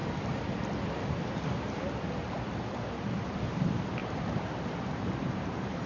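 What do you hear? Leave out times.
Steady rush of wind and water, with wind buffeting the microphone in low gusts.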